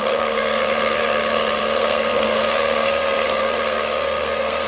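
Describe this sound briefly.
Case IH Puma 165 CVT tractor's six-cylinder diesel engine working steadily under load as it pulls a five-furrow mouldboard plough through the soil, with a steady whine over the engine note.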